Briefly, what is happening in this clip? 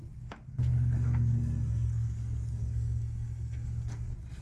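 Metal spatula scraping and tapping on a stainless-steel taco griddle while meat and onions sizzle.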